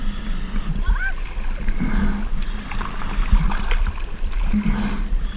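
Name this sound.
water splashing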